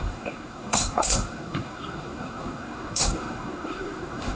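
A few sharp clicks from working a computer: two close together about a second in and a louder single click just past three seconds, with fainter ticks between.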